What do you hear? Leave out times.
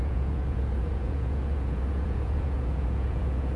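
Airliner cabin noise in flight: a steady, loud low rumble that holds unchanged throughout.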